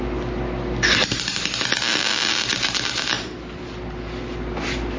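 MIG welder laying a short bead on sheet-steel body panel: a steady crackling starts about a second in, lasts a little over two seconds and cuts off.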